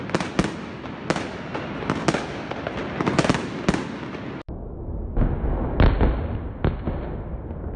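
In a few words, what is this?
fireworks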